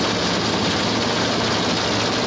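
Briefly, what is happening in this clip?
Paddy thresher driven by a 190NL diesel engine, threshing rice: a loud, steady mechanical noise of the machine and engine running together, with a low engine hum beneath.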